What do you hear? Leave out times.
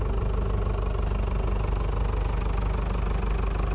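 1959 Fordson Power Major's 3.6-litre four-cylinder diesel engine running steadily under load, pulling a three-furrow mounted plough through the soil.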